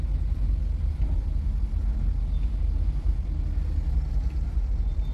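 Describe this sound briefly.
Steady low rumble of a car driving slowly through town streets, with engine and road noise heard from inside the car.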